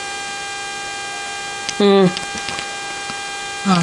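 Two short closed-mouth hums from a woman holding a mouthful of water, one about two seconds in and one near the end. Under them runs a steady electrical mains hum with faint high whining tones.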